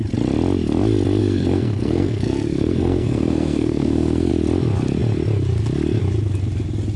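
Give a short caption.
Pit bike engine being ridden hard, revving up and falling back again and again as the throttle is opened and closed.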